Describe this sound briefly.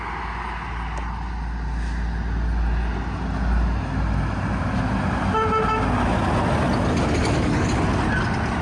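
Semi-truck driving past.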